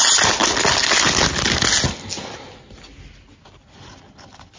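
Foil trading-card pack wrapper being torn open and crinkled by hand, a dense crackly tearing for about two seconds that then stops.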